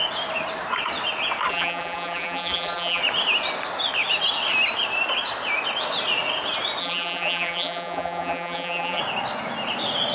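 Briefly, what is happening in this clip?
Wild birds chirping and singing.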